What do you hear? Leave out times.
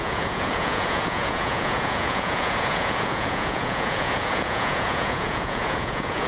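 Car at high speed heard from inside the cabin: loud, steady wind and road rush over the engine after a hard acceleration.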